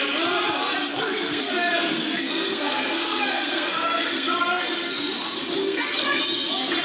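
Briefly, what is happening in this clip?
Basketball dribbled on a hardwood court in a large, echoing gym, with many voices of players and spectators talking over each other throughout.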